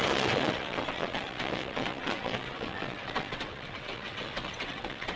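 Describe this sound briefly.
Narrow-gauge train running along the line, its wheels clicking over the rail joints and its carriages rattling.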